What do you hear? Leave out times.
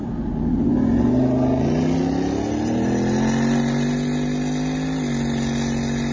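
Car engine at full throttle heard from inside the cabin during a highway pull.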